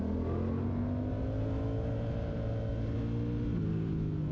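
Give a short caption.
Yamaha MT-07's 689 cc parallel-twin engine heard from the rider's seat, revving up and dropping back several times as the bike accelerates and eases off.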